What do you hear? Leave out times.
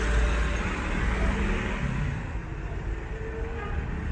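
Cars driving slowly past close by on a paved street.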